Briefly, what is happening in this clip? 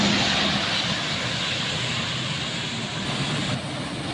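Buses passing on a road, their engines and tyres running steadily.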